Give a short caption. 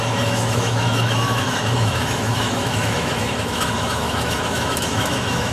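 Pot of brown liquid simmering on a stovetop and being stirred: a steady bubbling crackle of many small pops, over a low steady hum.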